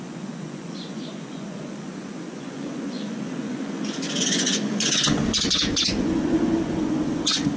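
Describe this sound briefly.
House sparrow chirping.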